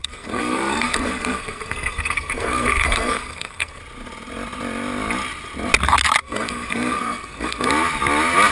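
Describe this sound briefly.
KTM dirt bike engine revving up and down under hard riding.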